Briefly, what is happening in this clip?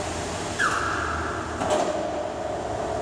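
Overhead crane running in a steel workshop hall.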